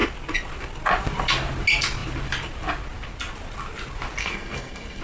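Close-up chewing of raw vegetables: irregular crisp crunches and clicks as the pieces are bitten and ground.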